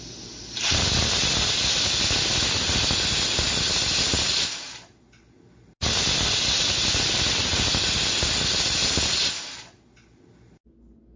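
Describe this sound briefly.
Stove-top pressure cooker letting off steam through its valve.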